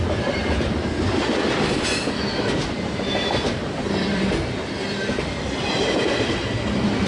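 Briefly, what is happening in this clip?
Train cars rolling past at track speed. The wheels clatter over the rail joints in a steady, repeating rhythm, with a high squeal from the wheels at times.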